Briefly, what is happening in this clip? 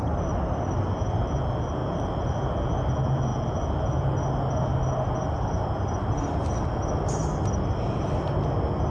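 Crickets trilling steadily in two continuous high-pitched trills, one of them pulsing, over a low background rumble.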